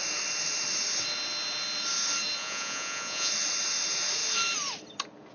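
Electric heat gun running, a steady high hiss of blowing air with a motor whine, used to shrink heat-shrink crimp connectors. About four and a half seconds in it is switched off and the whine falls as the fan spins down, followed by a single click.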